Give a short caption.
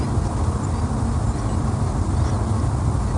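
Steady low background hum with a faint hiss: room tone.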